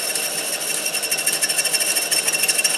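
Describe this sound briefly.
Metal lathe running while a hand-fed high-speed steel bit takes a light cut of about five thousandths on a brazed bearing hub, truing up its run-out.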